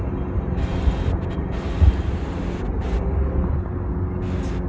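City street ambience: a steady low rumble of traffic, with a brief louder knock about two seconds in.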